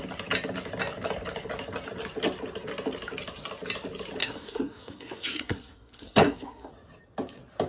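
Plastic spoon stirring milk in a small steel bowl: rapid light clinks and scraping against the metal, thinning to a few separate taps over the last three seconds.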